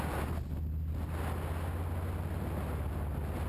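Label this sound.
motorcycle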